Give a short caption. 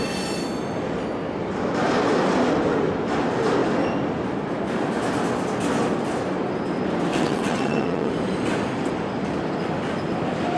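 Freight train's cars rolling past, with a steady rumble and clatter of steel wheels on the rails.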